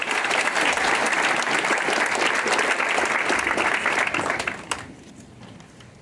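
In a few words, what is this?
applause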